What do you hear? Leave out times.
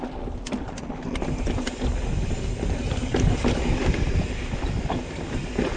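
Mountain bike riding a dirt and rock trail: tyres rolling and rattling over the ground, with wind rumbling on the microphone.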